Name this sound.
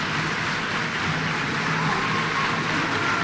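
applause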